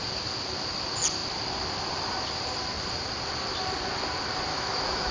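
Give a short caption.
Crickets trilling in a steady, high-pitched chorus.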